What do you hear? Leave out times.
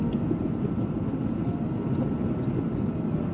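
Steady low rumble of a Boeing 737's cabin in cruise flight: jet engine and airflow noise heard inside the cabin beside the wing-mounted engine, with a few faint steady tones above the rumble.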